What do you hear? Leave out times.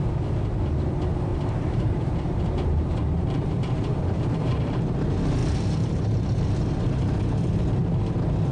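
MV Argyll Flyer fast passenger ferry's engines running with a steady low drone as she comes in slowly to the pier, heard from the open upper deck.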